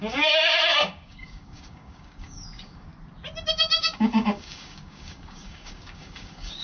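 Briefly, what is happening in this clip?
Young goats bleating.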